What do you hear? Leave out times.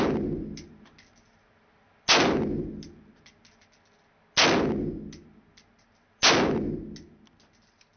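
An M4 carbine fired in single shots at an indoor range.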